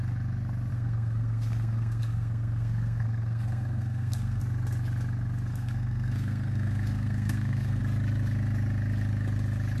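Quad bike engine running steadily at low revs, its note shifting slightly about six seconds in, with a few light clicks over it.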